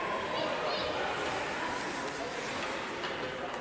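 A steady murmur of many voices in an ice rink, as spectators and players talk during a stoppage in play.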